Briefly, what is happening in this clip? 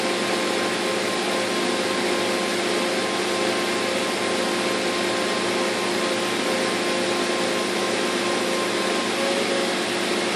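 Laser cutter running as it cuts 1/2-inch birch: a loud, steady machine hum and whir with a few constant tones, unchanged throughout.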